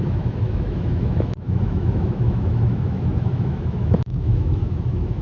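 Steady low road rumble of a car driving, heard from inside the cabin, broken by two brief dropouts.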